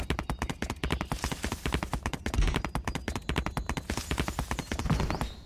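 A rapid, uneven run of sharp clicks and taps, several a second.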